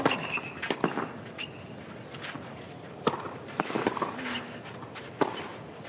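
Tennis rally on a clay court: rackets striking the ball, a sharp pop every second or so, starting with the serve just after the start.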